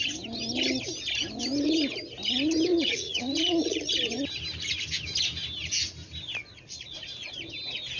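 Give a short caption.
Young chicks peeping continuously in high-pitched chirps.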